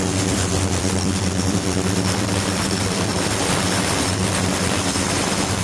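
Ultrasonic bath running under a glass jar of powder suspension: a steady buzzing hum with a hiss over it, the sound of the bath driving cavitation and acoustic streaming in the liquid.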